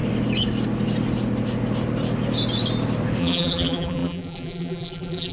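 Small birds chirping a few times in short calls over a steady low mechanical hum.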